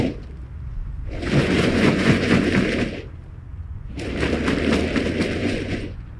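Two bouts of crackly rustling, each about two seconds long, with a shorter rustle just before them.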